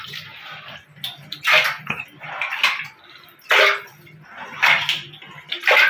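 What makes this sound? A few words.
water splashing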